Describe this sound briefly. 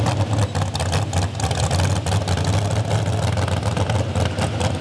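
Pickup-based pulling truck's engine running loud and steady through open exhaust stacks.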